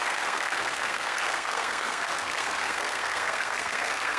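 Studio audience applauding steadily, dense clapping from many hands.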